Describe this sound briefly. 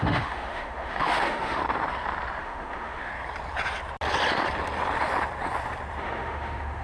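Radio-controlled dirt bike running around a dirt track.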